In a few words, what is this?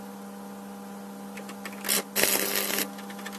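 arc welder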